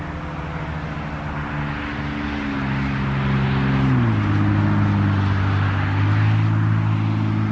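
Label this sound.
siren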